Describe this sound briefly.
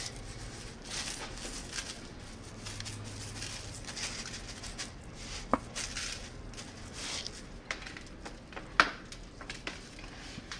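Hands seasoning a raw whole chicken on a metal tray: seasoning pattering as it is sprinkled on in a series of short bursts, a few sharp clicks.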